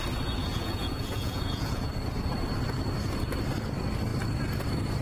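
Wind buffeting the microphone of a camera riding along on a mountain bike: a steady, loud rush, heaviest in the low end.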